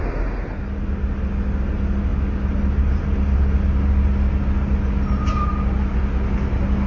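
Large diesel engine running steadily close by, a low drone with a steady hum above it over street noise. There is a short click about five and a half seconds in.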